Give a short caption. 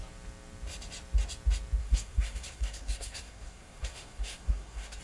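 Felt-tip marker writing on a sheet of paper on a desk: an irregular run of short scratchy strokes, with soft low knocks of the pen and hand against the table.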